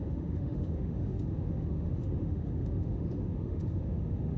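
Steady low roar of a jet airliner's turbofan engines and rushing air, heard from inside the passenger cabin.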